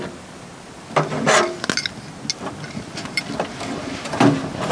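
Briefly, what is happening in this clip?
A burning feather stick scraping and rubbing against dry twigs as it is pushed into a tent wood stove's firebox, in irregular bursts of wood rustling and crackling as the kindling catches.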